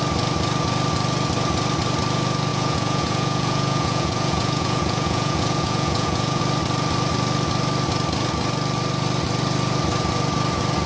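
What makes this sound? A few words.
lawn mower engine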